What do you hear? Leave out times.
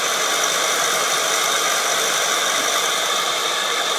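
Handheld hair dryer running steadily: a constant rush of air with a thin high whine from its motor.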